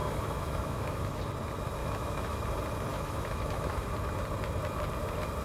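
Steady low rumbling background noise outdoors, with a few faint ticks.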